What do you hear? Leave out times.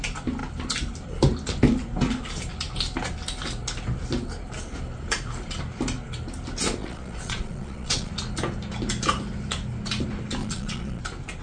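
Eating noises of two people eating curry and rice by hand: many wet chewing and lip-smacking clicks, with fingers mixing rice on steel plates.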